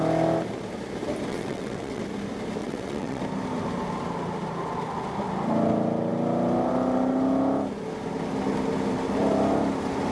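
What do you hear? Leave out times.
Holden Commodore SSV's V8 engine heard from inside the cabin under hard track driving. It pulls up in pitch again and again, with short drops as it lifts or shifts.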